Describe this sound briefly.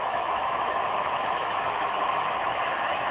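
Model diesel locomotive's sound decoder playing a steady idling diesel engine sound through its small speaker. The sound goes on unchanged after the locomotive stops.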